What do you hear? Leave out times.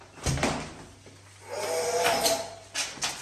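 Wooden interior door being opened and handled.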